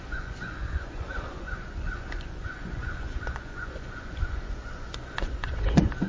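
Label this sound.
animal call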